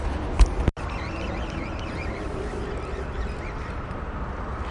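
Wind buffeting an action-camera microphone, with two sharp knocks about half a second and half a second in. After a brief dropout there is steady wind and open-water noise.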